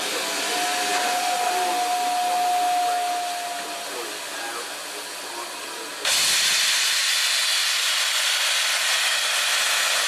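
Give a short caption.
GWR Modified Hall 4-6-0 steam locomotive 7903 standing and hissing steam.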